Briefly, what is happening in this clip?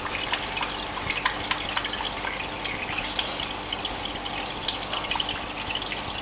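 Aquarium water trickling and dripping steadily, with many small scattered drips over a faint steady hum.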